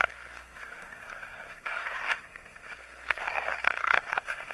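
Panasonic R-111 AM transistor radio being tuned across the band, its small speaker giving thin, tinny patches of static and snatches of station audio, with a brief whistling tone about a second in. The set is freshly repaired and not yet aligned.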